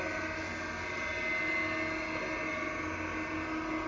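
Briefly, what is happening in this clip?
Brown & Sharpe 618 Micromaster surface grinder running: the spindle motor and grinding wheel give a steady, even whine of several pitches.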